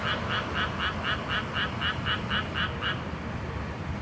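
A frog calling in a fast, even series of short croaks, about four a second, which stop about three seconds in, over a low steady hum of distant traffic.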